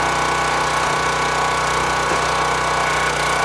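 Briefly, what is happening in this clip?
Small gas engine of a hydraulic log splitter running steadily under the pump's load while ash rounds are split.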